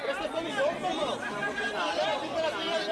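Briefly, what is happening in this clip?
Several people talking over one another in overlapping, unintelligible chatter close to the microphone.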